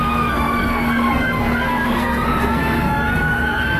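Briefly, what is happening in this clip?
Emergency vehicle siren sounding in a parade, a slow wail rising and falling that switches to a fast yelp in stretches, over a steady low engine drone.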